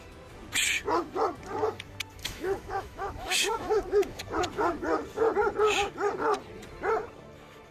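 Kangal shepherd dogs barking in a rapid run of deep barks, three or four a second, as they chase a herd of horses. Three short hissing sounds come between the barks.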